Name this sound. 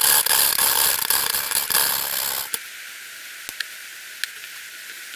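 hand tools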